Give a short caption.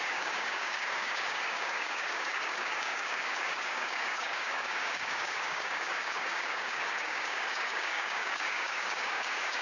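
The last notes of a grand piano die away.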